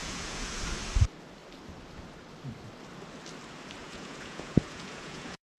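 Waterfall spray falling like heavy rain onto rock and foliage, a steady dense hiss. About a second in it drops abruptly to a softer hiss. Near the end there is one sharp tap, then the sound cuts out for a moment.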